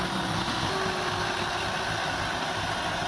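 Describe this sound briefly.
Chainsaw spinning up and running at speed while cutting into the base of a tree trunk.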